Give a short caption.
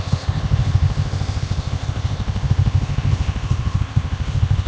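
CFMOTO 625 ATV's single-cylinder four-stroke engine idling steadily, an even low pulsing that holds the same pitch and level throughout.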